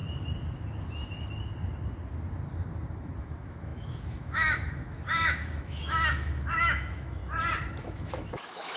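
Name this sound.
crow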